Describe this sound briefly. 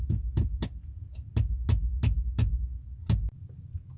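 Sharp taps on a wooden door post as a metal hook latch is fitted.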